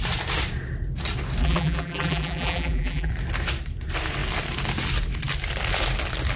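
Small plastic bags of diamond-painting drills and the canvas's clear plastic cover film crinkling as they are handled and slid around, in irregular bursts, loudest near the end.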